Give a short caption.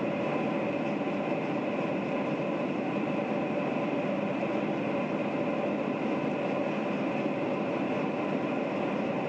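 Steady cabin noise of a Boeing 747-400 climbing after take-off: the engines running at climb power and air rushing past the fuselage, with a few steady whining engine tones on top.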